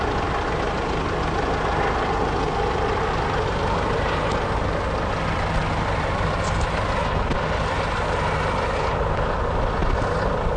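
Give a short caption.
Steady low hum of a motor vehicle running at the roadside.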